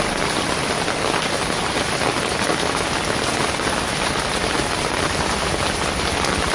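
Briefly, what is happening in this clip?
Steady rain falling, a dense even hiss of countless drops.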